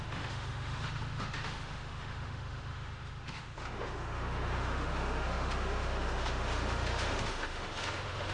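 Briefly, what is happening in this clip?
John Deere 5205 tractor's three-cylinder diesel engine running.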